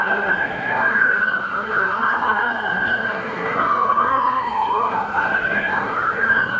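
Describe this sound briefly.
Several emergency vehicle sirens wailing at once and out of step. Each one rises quickly and falls slowly, over and over.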